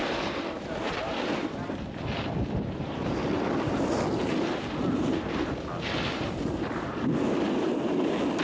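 Snowboards sliding and carving over groomed snow, a rushing scrape that swells as the edges bite on turns, with wind buffeting the microphone.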